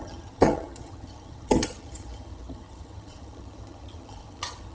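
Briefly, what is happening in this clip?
Eating by hand from a steel plate.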